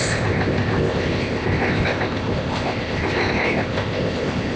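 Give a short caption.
A freight train's covered hopper cars and boxcars rolling past close by: a loud steady rumble of steel wheels on rail, broken by many brief, sharp clicks and squeaks from the wheels.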